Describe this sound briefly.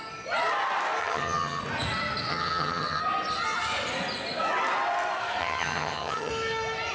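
Live basketball play in a sports hall: the ball bouncing on the court, with indistinct voices of players and spectators calling out, echoing in the hall.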